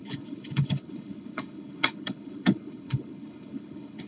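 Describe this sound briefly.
Irregular small metallic clicks and ticks of a screwdriver undoing the screws that hold the optical pickup to its lifter in a Pioneer PD-Z81M CD player, and of the loose screws being set down.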